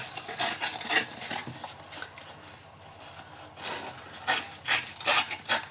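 Cardstock box and satin ribbon being handled close to the microphone: irregular paper rustles and light taps as the ribbon is worked back through the punched holes, with a quieter spell in the middle.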